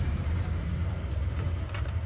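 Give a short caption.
Scattered small clicks and scrapes of a screwdriver turning the screws in a Sony HD-E1 external hard drive's casing, over a steady low rumble.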